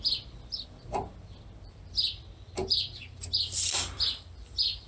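A small bird chirps over and over with short, high chirps. Among them are a few clicks, a brief scrape about three and a half seconds in and a sharp click near the end, as a tape measure and a piece of chalk are handled at the bowstring jig.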